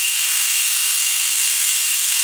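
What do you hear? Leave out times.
Heat gun set to about 200 degrees blowing hot air onto a TPU 3D-printed part, a steady rushing hiss.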